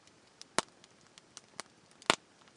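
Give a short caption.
Wood fire crackling, with irregular sharp pops and snaps.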